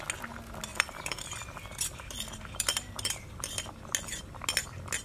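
Metal spoon scraping and clinking against a ceramic plate as tapioca pearls are pushed off it into a pot. Scattered sharp clinks at first, coming quickly one after another from about two seconds in.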